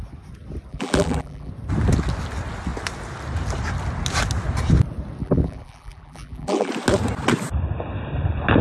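Sharp smacks of strikes landing on a blocking arm, about five of them spaced irregularly, the loudest near the start and near the end, over wind rumbling on the microphone.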